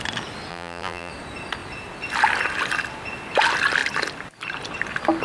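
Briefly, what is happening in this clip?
Water poured into a clay bowl of shrimp, splashing.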